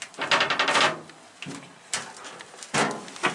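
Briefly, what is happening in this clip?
Irregular clicks, knocks and rustling from a handheld camera being moved about and handled.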